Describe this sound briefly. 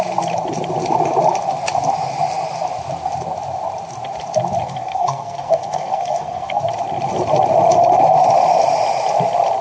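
Underwater water noise picked up by the camera: a steady gurgling rush that swells louder now and then.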